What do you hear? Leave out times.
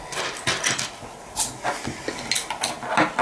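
Plastic K'nex connectors and a rod being handled and pushed together on a wooden tabletop: scattered light clicks and clatters.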